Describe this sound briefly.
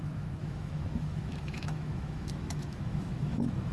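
A few sharp metal clicks and taps from handling and screwing together a Yamaha 90 outboard carburetor with a screwdriver.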